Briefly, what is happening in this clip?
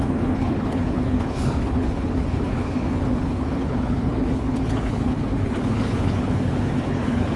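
A car driving at a steady speed.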